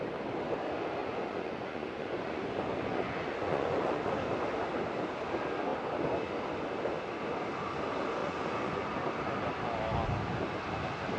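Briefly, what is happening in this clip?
Boeing 737-800's CFM56-7B jet engines running as the airliner lines up on the runway.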